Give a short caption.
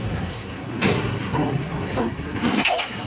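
Heavy truck rumbling low and steady as it hauls a loaded lowboy trailer up a steel ship's ramp.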